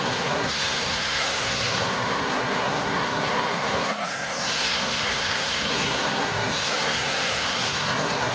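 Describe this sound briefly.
Plasser & Theurer 08-32 C track tamping machine at work.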